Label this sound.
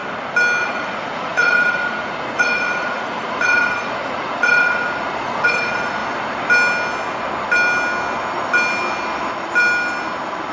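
level crossing bell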